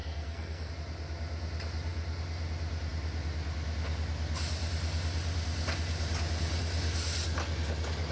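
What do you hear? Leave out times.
A train rolling slowly through a station. A heavy low rumble runs throughout.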